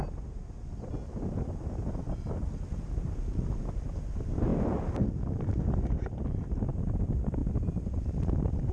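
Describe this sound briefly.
Wind buffeting the microphone of a camera on a paraglider in flight: a steady low rumble.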